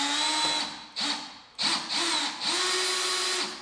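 Cordless drill boring holes into a car's plastic rear bumper, run in four bursts that each spin up quickly to a steady whine and then wind down. The longest burst comes near the end.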